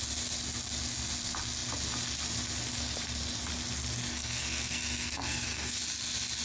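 Semolina-coated rawas (Indian salmon) steaks shallow-frying in oil in a nonstick grill pan: a steady sizzle, with a few faint taps of the spatula as the pieces are turned to fry the second side.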